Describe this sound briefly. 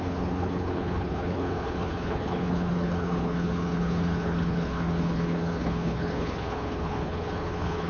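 Yamaha 150 outboard motor running steadily under way, with water rushing in the boat's wake.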